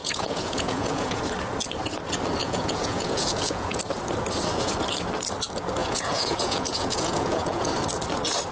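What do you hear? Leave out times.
Close-miked eating of raw marinated prawns: biting and chewing at the shells and heads, with a steady run of wet clicks and crackles.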